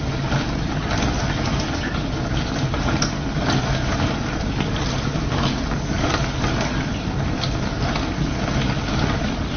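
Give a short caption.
Dishwasher in its wash cycle: water sprays and splashes continuously against the inside of the tub and racks over a steady low hum.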